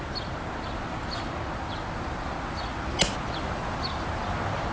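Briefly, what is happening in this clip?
Air rifle shots at a squirrel: four sharp cracks.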